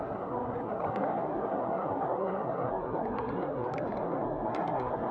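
Steady rushing of wind and rough lake waves, with a few short sharp clicks in the second half.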